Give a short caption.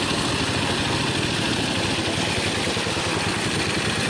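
Walking tractor's single-cylinder diesel engine running steadily under load as the machine works through wet paddy-field mud.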